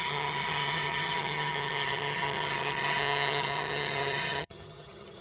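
Paramotor engine and propeller running at a steady drone that drops abruptly to a much fainter, steady hum about three-quarters of the way through.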